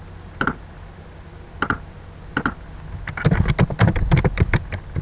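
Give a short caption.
Computer keyboard typing in irregular bursts.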